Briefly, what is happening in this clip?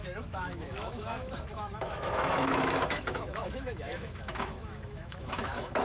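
Spectators chattering in a crowd.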